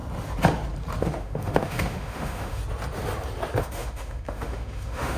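Cardboard wall-clock box being handled and opened: a few sharp knocks and scrapes of the cardboard, with rustling of the clock's plastic wrap growing near the end.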